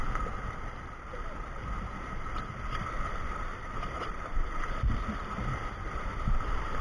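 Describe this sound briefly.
Rushing whitewater of river rapids around an inflatable raft, with paddle strokes in the water and irregular low thumps of water and wind buffeting the microphone.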